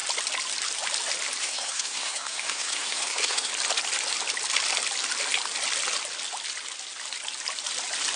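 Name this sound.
running water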